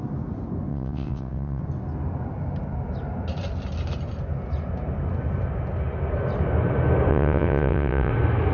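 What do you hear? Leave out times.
Scattered metal clinks and knocks around a steel pot on a charcoal grill.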